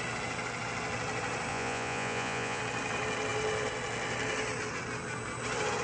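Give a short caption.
A handheld power tool turns a condenser fan puller through a 3/4-inch socket, pulling the fan blade off the motor shaft.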